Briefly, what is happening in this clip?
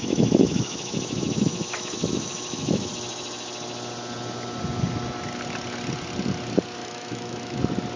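Outdoor ambience: wind gusting irregularly on the microphone over a faint steady engine hum.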